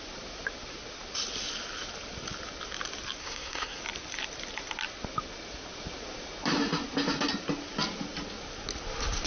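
Small stick fire crackling with scattered faint clicks, and a louder cluster of rustling and clicks about six and a half seconds in.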